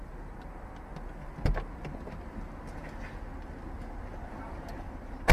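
Steady low rumble of a car idling, with a sharp knock about one and a half seconds in and a much louder, short thump near the end.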